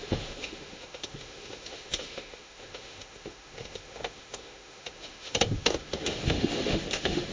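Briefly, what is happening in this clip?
Irregular rustling, light clicks and taps of a pilot shifting in a glider cockpit and handling his harness straps and buckles, close to the microphone.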